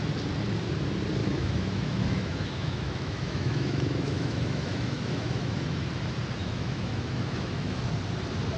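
D12E diesel-electric locomotive running steadily as it approaches along the street track, a low rumble under a steady hiss.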